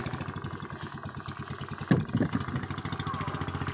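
Small boat engine idling with a fast, steady putter. Two thumps come about two seconds in.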